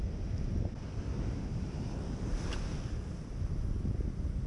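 Wind buffeting the microphone in a loud, ragged low rumble over the rush of surf breaking on rocks. There is a brief click nearly three seconds in.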